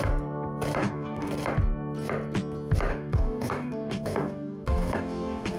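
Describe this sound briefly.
Chef's knife slicing red onion on a wooden cutting board.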